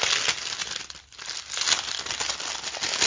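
Clear plastic packaging crinkling irregularly as hands open a bag and pull out small packets of diamond-painting rhinestones.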